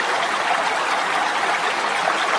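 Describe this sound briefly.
Rushing water of a small woodland stream tumbling over rocks and a small waterfall, a steady even noise.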